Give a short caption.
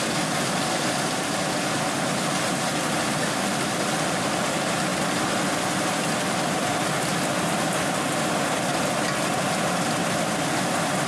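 Heavy rain pouring in a windstorm.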